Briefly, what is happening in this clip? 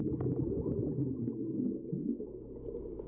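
Muffled underwater water noise picked up through a camera's waterproof housing.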